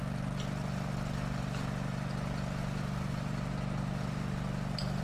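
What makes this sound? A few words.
fire engine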